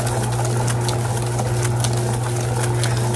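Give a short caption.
Paint spinner's motor running at a steady speed, a low even hum with a thinner steady tone above it and faint scattered ticks.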